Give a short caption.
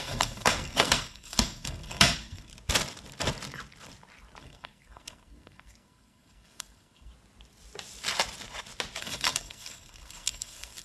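Clear plastic film crinkling and crackling in irregular bursts as a cat paws, claws and pushes its head through it, with a few sharper knocks.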